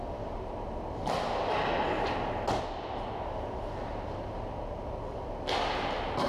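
Hockey shots during a shootaround: sharp cracks of sticks and pucks striking, two close together a second or so apart, then a pause, then two more, over the steady background noise of the ice rink.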